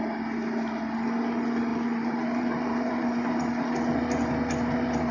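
Self-loading concrete mixer's diesel engine running steadily with a strong hum while the hydraulic loading bucket lifts a scoop of aggregate. A few light clicks come in quick succession near the end.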